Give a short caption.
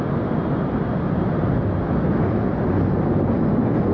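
Chicago 'L' elevated rapid-transit train noise.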